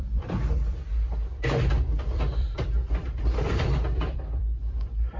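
Humvee's V8 diesel running under load, a steady low rumble heard inside the cab, with rough scraping swells and clunks and one loud bang about two seconds in. The engine is knocking hard with almost no oil pressure, a sign of rod knock.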